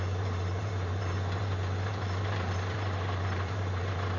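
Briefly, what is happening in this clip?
Truck-mounted borewell drilling rig running steadily as it drills: a heavy diesel engine's low, even drone.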